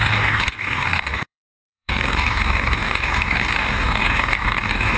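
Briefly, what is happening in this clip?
Quad bike engine running steadily under way, heard from on board, mixed with a loud even wind noise on the microphone.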